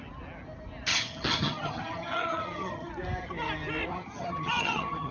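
BMX starting gate dropping: a brief rush of air, then a sharp slam of the gate hitting down about one and a half seconds in, followed by spectators shouting and cheering.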